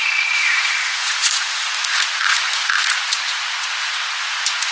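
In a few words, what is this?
ambient noise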